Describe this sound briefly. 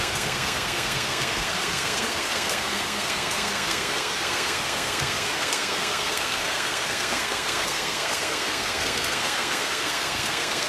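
Steady rain: a continuous hiss with scattered faint drop ticks.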